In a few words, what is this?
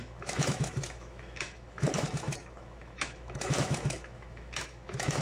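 motorcycle engine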